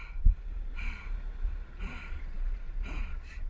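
Short, breathy gasps and grunts from a man straining to haul in a large shark on a line, over a steady low rumble of wind and water on the microphone, with a single knock about half a second in.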